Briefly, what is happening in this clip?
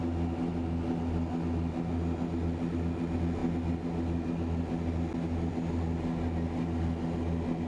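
Seaplane's propeller and engines droning steadily, heard inside the cabin, a deep hum with a fast even pulsing beat.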